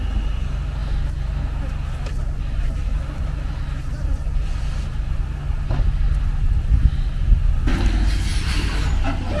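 Road-train truck's diesel engine running steadily at idle, a low hum, while its trailer stands tipped up. About eight seconds in, a louder, busier stretch of engine and mechanical noise comes in.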